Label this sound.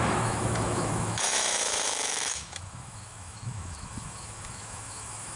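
BB gun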